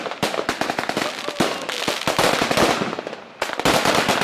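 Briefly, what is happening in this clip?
Fireworks going off.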